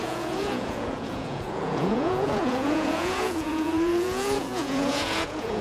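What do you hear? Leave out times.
Drift car's engine revving hard, its pitch climbing and falling again and again as the throttle is worked.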